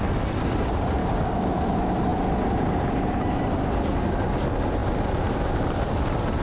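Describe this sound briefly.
Sodi SR5 rental go-kart engine running hard at racing speed, its pitch wavering a little up and down through the corners. It sits over a constant rumble of wind and road noise.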